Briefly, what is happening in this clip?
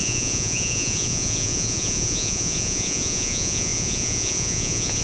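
Morning bush ambience.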